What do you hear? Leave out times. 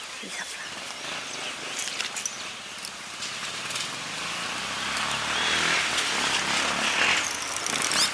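Outdoor ambience with small chirps, likely birds. A motor vehicle passes.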